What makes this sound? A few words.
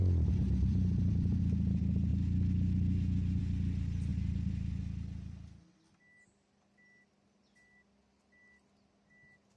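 car engine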